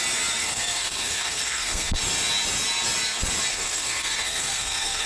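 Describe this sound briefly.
Angle grinder grinding the inside edge of a steel tractor wheel rim, a loud, steady hiss with the grinder's motor whine, starting abruptly. It is grinding flat the rim where the old centre welds were gouged out.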